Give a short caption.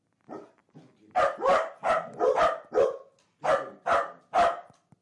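A dog barking repeatedly at a remote-control toy car. The barks are short and sharp and come in bouts of several, with short pauses between the bouts.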